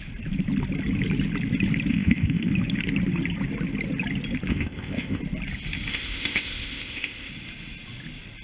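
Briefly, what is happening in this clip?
Scuba regulator breathing heard underwater: a hissing inhale through the demand valve.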